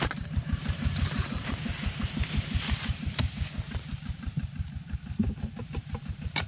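A small engine running with a steady, fast, even low chugging. Rice leaves rustle against the microphone midway, and a few sharp clicks come through, the strongest near the end.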